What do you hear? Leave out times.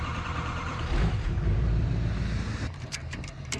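GMC pickup truck engine running steadily.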